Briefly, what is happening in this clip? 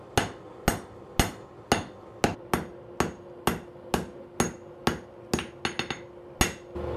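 Hand hammer forging a glowing-hot damascus knife blade on a steel anvil.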